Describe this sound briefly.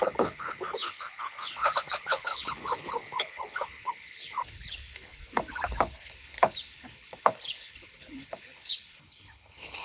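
Domestic chickens clucking.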